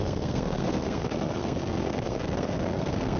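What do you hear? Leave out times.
Loud, steady rush of air buffeting the camera's microphone: the wind of a skydiver's fall.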